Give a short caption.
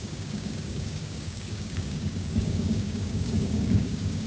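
Thunderstorm with light rain.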